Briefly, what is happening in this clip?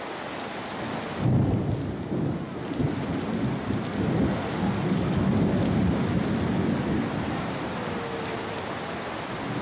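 Steady rain falling on paving stones and water.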